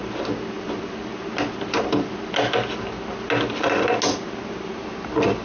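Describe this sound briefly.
Irregular light clicks and ticks from the right Z-axis lead screw and carriage of a Creality CR-10S Pro 3D printer being worked, an axis that tends to stick, over a faint steady hum.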